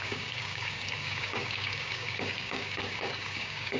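Ginger-garlic paste sizzling in hot ghee in a pan, with a steel spoon stirring and scraping it. A steady frying hiss runs under a string of sharp clinks of spoon on pan, which come thickest in the second half.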